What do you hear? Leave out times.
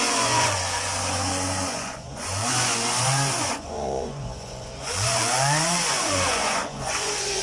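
Two-stroke petrol chainsaw cutting through wooden crate boards.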